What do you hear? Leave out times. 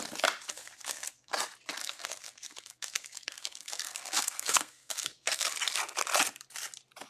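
Foil-wrapped Topps Chrome Update trading card packs crinkling as they are handled, pulled from the hobby box and set down in stacks.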